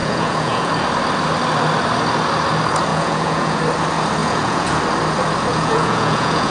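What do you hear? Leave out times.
Class 142 Pacer diesel multiple unit standing at the platform with its underfloor diesel engine idling, a steady low hum.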